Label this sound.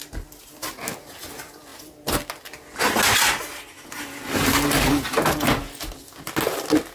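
debris handling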